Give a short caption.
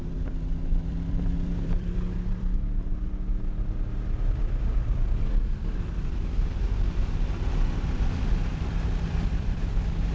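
V8 engine accelerating hard under full throttle, heard from inside the cabin.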